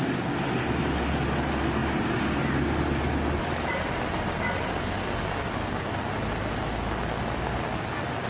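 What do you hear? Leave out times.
Heavy rain with road traffic on a flooded road: auto-rickshaw and truck engines and tyres swishing through standing water over a steady hiss of rain.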